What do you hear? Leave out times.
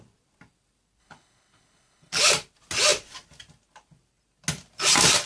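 Hands dismantling a boombox for scrap: irregular bursts of ripping, rubbing and clicking as wires, plastic and small metal parts are pulled apart, with quiet gaps between.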